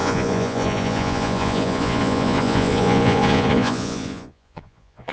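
Norwood Lumberlite ML26 band sawmill running and sawing through a maple log, a loud steady machine-and-blade noise. It stops abruptly about three-quarters of the way in, leaving a few faint clicks.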